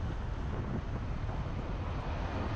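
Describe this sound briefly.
Steady rumble of wind buffeting the microphone over the running noise of a moving vehicle.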